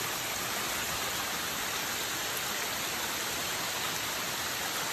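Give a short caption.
Shallow rocky stream rushing over stones: a steady water noise.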